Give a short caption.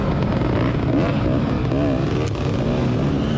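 Dirt bike engine revving up and down as the throttle is opened and eased on a tight trail.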